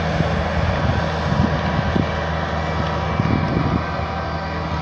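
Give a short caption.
Case 100 hp tractor's diesel engine running steadily under load as it pulls a 22-disc harrow through the soil. The sound slowly fades as the tractor moves away.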